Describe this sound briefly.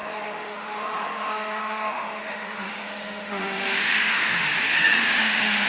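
Peugeot 106 rally car driven hard on a tarmac stage, its engine revving high and climbing in pitch through the gears, with tyre squeal as it corners. The sound jumps abruptly a couple of times between passes.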